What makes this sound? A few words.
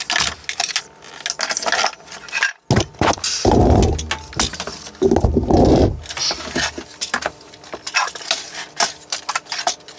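drill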